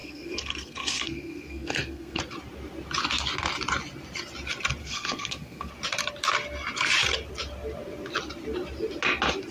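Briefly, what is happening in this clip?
Tarot cards being handled: irregular sharp card clicks and taps mixed with short papery slides and swishes as cards are flipped and set down.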